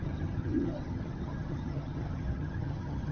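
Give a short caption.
Road noise inside a moving car on a highway: a steady low rumble of tyres and engine, with scattered small clicks and a few louder low thumps early on.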